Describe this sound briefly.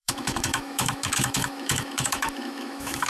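Typing on a computer keyboard.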